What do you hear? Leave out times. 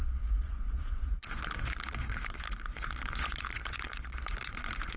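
Wind buffeting the microphone over choppy sea, with a low rumble throughout.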